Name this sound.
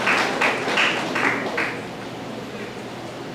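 applause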